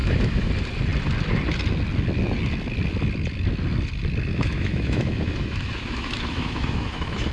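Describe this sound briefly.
Wind buffeting the microphone over the rumble of a full-suspension mountain bike descending a dry dirt trail. Tyres run over loose dirt and the frame and chain rattle on the bumps.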